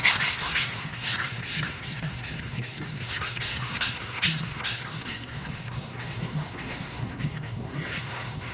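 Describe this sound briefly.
Magic Eraser melamine foam sponge rubbed back and forth on a wood-grain desktop, a dry scrubbing sound as it wipes off oily grime.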